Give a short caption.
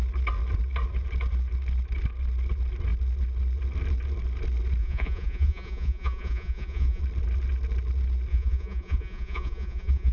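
Cyclocross bike riding fast over rough dirt and leaf-covered trail, heard from a handlebar-mounted camera: a loud, steady low rumble of wind and ground vibration on the microphone.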